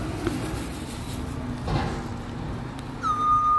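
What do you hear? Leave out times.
Garbage truck engine running with a low rumble.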